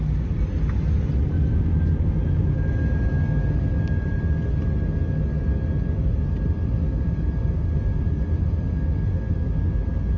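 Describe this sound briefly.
Jet airliner cabin noise while taxiing, heard from inside: a steady low rumble of the engines and airframe.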